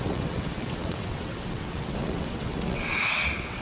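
Rain-and-thunder ambience track: steady rain with low rumbling thunder. A brief, higher-pitched sound rises over it about three seconds in.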